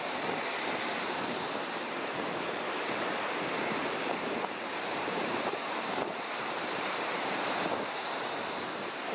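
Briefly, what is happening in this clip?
Ocean surf breaking and washing up a sandy beach in a steady, slowly swelling rush, with wind buffeting the microphone.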